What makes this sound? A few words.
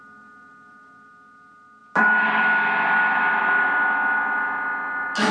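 cymbal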